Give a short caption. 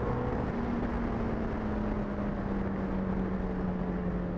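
Suzuki Hayabusa's inline-four engine running at steady cruising revs under heavy wind rush over the microphone.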